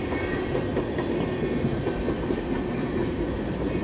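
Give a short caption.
Freight cars of a mixed manifest train rolling steadily past: a continuous rumble of steel wheels on rail, with clicks at the rail joints and thin, wavering wheel squeals that come and go.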